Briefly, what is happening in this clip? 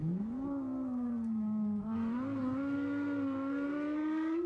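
Honda S2000's inline-four engine through its F1 exhaust, heard from the cabin while driving.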